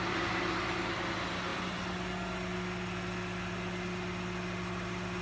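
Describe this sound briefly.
Heavy truck diesel engine idling steadily.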